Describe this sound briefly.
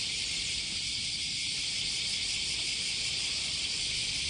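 Dense chorus of cicadas buzzing steadily and high-pitched.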